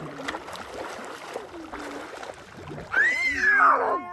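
Water splashing around swimmers, then about three seconds in a child's loud, high-pitched squeal that rises and falls for about a second.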